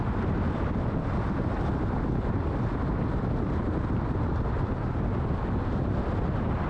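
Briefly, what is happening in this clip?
Steady road noise of a car being driven: an even hum of tyres and engine, with no sudden sounds standing out.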